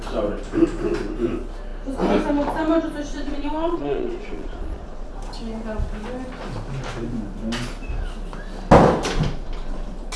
Jana III Sobieskiego housing complex - lottery point
ambience of a crowded lottery outlet. Retirees paying their bills and buying the lottery tickets. Stamp bang. Customers walking in and out, banging the door. Some joke with the clerk about the methods how to hit the jackpot. (roland r-07)